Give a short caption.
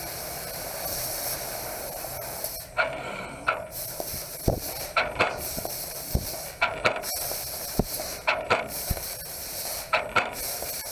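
Fiber laser cutting head cutting 16-gauge stainless sheet.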